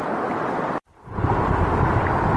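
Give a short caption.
River water rushing over a small weir in a steady hiss.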